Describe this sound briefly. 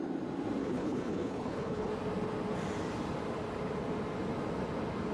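PV support roll forming machine running, a steel strip passing through its chain-driven forming roller stations: steady mechanical running noise.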